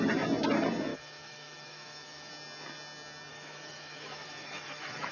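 A rough scraping noise that cuts off abruptly about half a second in, followed by a steady faint electrical hum in the recording. Near the end, crackling of a mountain unicycle's tyre on dry leaves and dirt as it comes down the slope.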